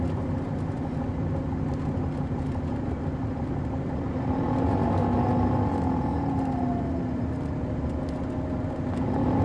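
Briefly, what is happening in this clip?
Caterpillar C13 ACERT diesel engine of a 2006 MCI D4500CL coach, driving through its Allison B500R automatic transmission, running under way.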